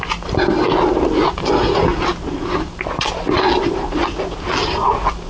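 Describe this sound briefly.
Close-miked biting and chewing of soft shaved 'cotton' ice, a run of irregular crisp crunches and wet mouth crackles as each spoonful is eaten.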